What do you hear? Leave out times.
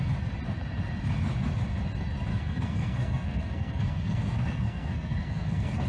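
Coal train passing close by.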